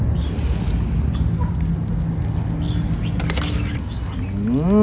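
Hot water dripping and splashing back into a pot as blanched rice noodles are lifted out in a wire-mesh strainer, over a steady low hum. Near the end comes a short call that rises and falls in pitch.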